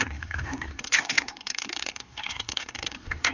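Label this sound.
power tool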